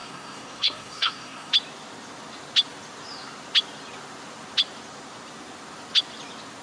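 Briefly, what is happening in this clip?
Bobolink call notes.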